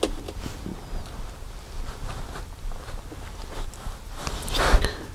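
Small clicks and taps of hard plastic RC kit parts and a hex screwdriver being handled on a work mat, with a brief rush of noise and one louder knock about five seconds in.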